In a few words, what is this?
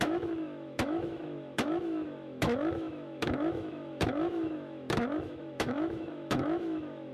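car exhaust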